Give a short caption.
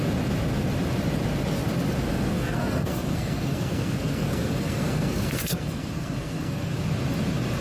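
Steady running noise inside a car's cabin.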